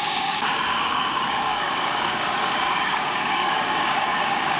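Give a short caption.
Green vegetables frying in a stainless steel pan on a portable camp stove: a steady sizzle.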